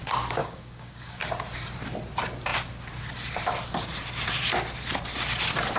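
Large paper pages of a picture book being turned and handled: scattered soft taps and paper rustles, with a longer rustle near the end.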